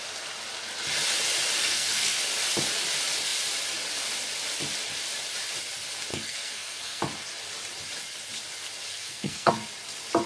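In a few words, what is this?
frying pan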